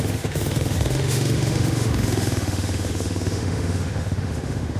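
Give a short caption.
Motorcycle engine running steadily at an even, low pitch.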